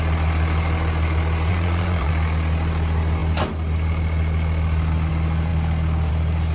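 Turbocharged Cummins diesel engine in a Dodge Ram pickup idling steadily, with a low, even engine note. A brief click and dip in level comes about three seconds in.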